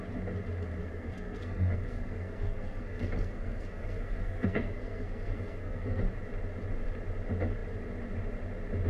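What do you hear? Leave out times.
Running noise inside a diesel railcar under way: a steady rumble and engine drone, with scattered knocks from the wheels on the track.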